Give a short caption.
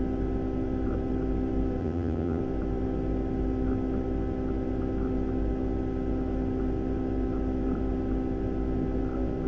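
Steady electrical hum, several steady tones over a low rumble.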